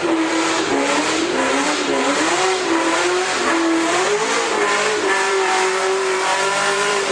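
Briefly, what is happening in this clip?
Chevrolet Camaro engine held at high revs during a burnout. The note wavers up and down over the tyre noise as the rear tyres spin and squeal.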